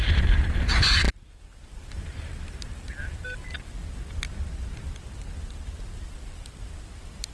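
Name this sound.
wind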